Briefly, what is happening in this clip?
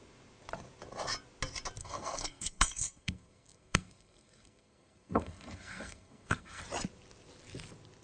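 Kitchen knife chopping and slicing on a wooden cutting board, sharp knocks coming singly and in quick runs.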